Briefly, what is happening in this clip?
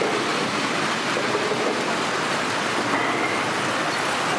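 Model freight train rolling along its track through a tunnel, with a steady rumble of wheels on the rails.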